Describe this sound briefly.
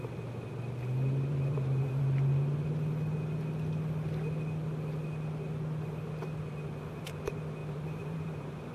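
A motor engine running with a steady low drone.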